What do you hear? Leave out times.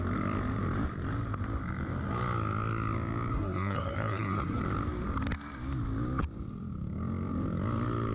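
Racing ATV engine under hard throttle on a rough trail. Its pitch climbs and falls as the rider works the throttle and gears.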